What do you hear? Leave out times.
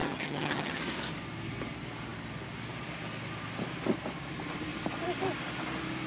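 Jeep Gladiator Rubicon's engine running at low revs, its pitch rising and falling as the truck crawls over snow-covered boulders, with occasional knocks of the tyres and chassis on rock.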